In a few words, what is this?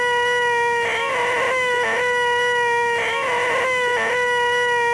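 man's voice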